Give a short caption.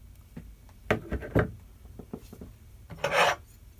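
Sparse small metallic clicks and taps as needle-nose pliers and parts are handled inside a printer mechanism.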